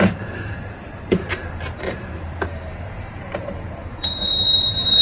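A few faint clicks of jumper wires being pushed into a solderless breadboard. About four seconds in, a steady high-pitched tone starts suddenly. This is the 4069 hex-inverter oscillator sounding through a loudspeaker driven by a step-down transformer, which makes it much louder.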